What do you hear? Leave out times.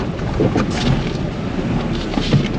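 Small car crawling along a rutted dirt forest track, heard from inside the cabin: a steady low engine-and-tyre rumble with frequent short knocks and rattles as it rolls over bumps and potholes.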